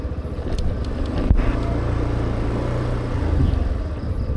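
Suzuki Burgman Street 125 EX scooter's single-cylinder engine running at low speed as the scooter slows, with road and wind noise and one short thump about a second in.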